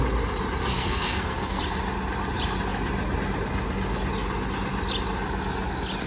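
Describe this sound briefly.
Recycling truck's diesel engine running steadily at a distance as it works along the kerb.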